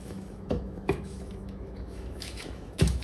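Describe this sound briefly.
A few soft knocks and thumps of handling.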